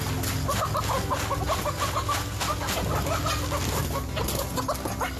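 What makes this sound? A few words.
chicken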